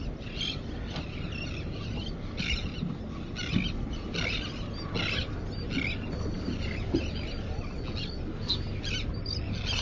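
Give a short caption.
Seabirds calling over the water.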